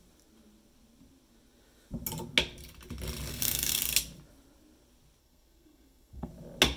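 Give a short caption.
Circular sock machine being hand-cranked to knit a sock toe.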